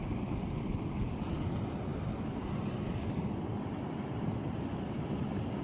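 Wind blowing across the microphone: a steady rushing noise with no breaks.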